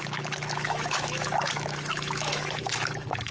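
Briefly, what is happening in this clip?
Muddy water sloshing and splashing in a basin as a plastic toy robot is swished and scrubbed through it by hand, with many quick sharp splashes throughout.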